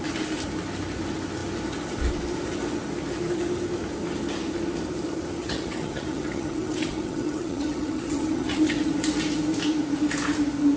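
Chicken frying in a pan on a Coleman propane camp stove: a steady burner hum with scattered sizzling crackles, growing a little louder near the end.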